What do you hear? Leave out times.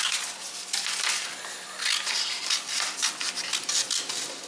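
Scissors cutting through stiff paper pattern paper.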